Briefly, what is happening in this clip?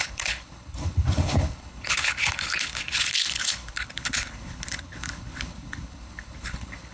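Plastic cards being pushed out and slid against the stainless-steel plates of a Ridge wallet, in irregular scraping and sliding bursts with small clicks from fingers on the metal.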